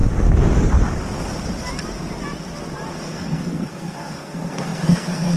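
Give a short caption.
Wind buffeting a GoPro's microphone while skiing downhill.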